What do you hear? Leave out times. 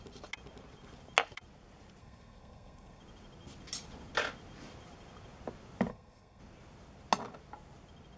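Hammer tapping a red-handled tool held against a Honda 125 SOHC engine, with metal tools clinking.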